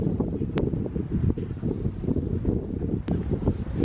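Wind buffeting the microphone: a gusty low rumble that rises and falls, with two brief clicks, one just under a second in and another about three seconds in.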